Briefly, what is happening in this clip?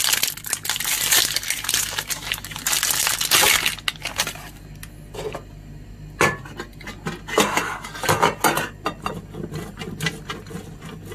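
Plastic cheese packaging crinkling and tearing in irregular bursts as a block of cheese is unwrapped by hand.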